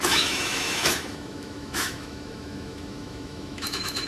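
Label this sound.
servo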